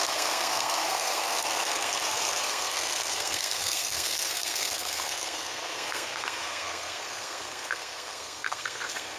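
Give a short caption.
Tiered outdoor fountain's jets splashing into its basin.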